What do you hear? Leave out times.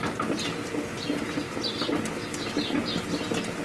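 Microwave oven running with a steady hum while 3½-inch floppy disks burn inside it, with irregular crackles and pops and short high chirps throughout.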